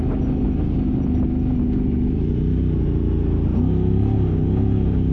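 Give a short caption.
Side-by-side UTV engine running steadily under way, its pitch dipping and rising slightly a few times as the throttle changes.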